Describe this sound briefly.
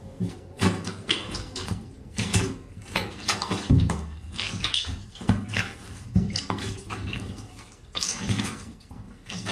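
Rubber boots stomping on mashed food in a shallow pool of liquid.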